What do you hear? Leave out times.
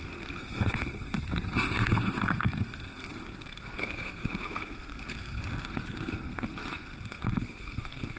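Snowboard edges scraping and hissing over packed snow during a descent, swelling and fading with each turn.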